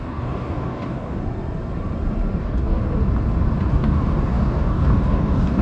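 Ford F-150 PowerBoost hybrid pickup reversing slowly on electric power alone, with only a low rumble of tyres rolling on pavement that slowly grows louder. No backup alert beeps and no fake motor whine are heard: the truck's external pedestrian-alert speaker is bypassed.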